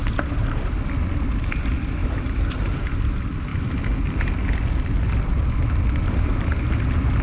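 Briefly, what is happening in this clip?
Steady wind rumble on the microphone of a handlebar-mounted camera, with the tyres of an Orbea Alma H30 mountain bike rolling over pavement and dirt track and a few light ticks and rattles from the bike.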